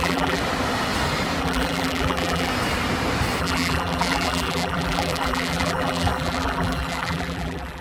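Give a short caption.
An EF210 electric locomotive hauling Koki 100 container flatcars passes at speed.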